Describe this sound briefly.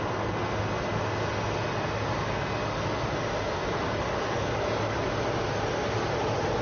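Boeing 737-900ER's CFM56-7B turbofan engines running at low thrust as the airliner taxis onto the runway: a steady jet rumble with a faint high whine, holding level throughout.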